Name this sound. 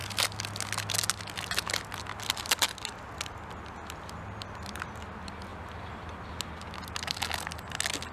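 wrapper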